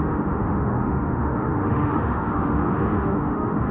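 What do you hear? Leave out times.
Steady road traffic noise, an even hum with no single passing vehicle standing out.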